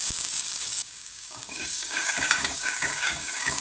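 Chopped onion tipped into hot oil in a steel pan, setting off a loud burst of sizzling for about a second. Then a steel spoon scrapes and stirs the onion and garlic in the pan as they keep sizzling.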